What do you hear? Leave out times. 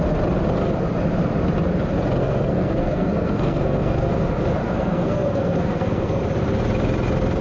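A 16 bhp go-kart engine running hard, heard from the driver's seat, its pitch rising and falling with the throttle through the corners, over a steady rushing noise.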